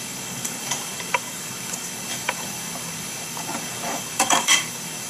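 Pencil drawing on paper: faint, irregular light ticks and taps of the pencil tip, then a quick run of three or four sharper clicks about four and a half seconds in.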